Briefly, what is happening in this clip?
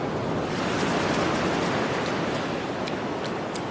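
Surf washing up over a sandy beach.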